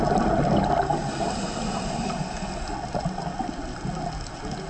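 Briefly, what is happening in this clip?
A scuba diver breathing through a regulator, heard underwater.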